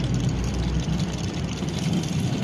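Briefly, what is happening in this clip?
Pillar drill motor running steadily while its bit drills into a steel plate, with a few brief louder scrapes of the cut.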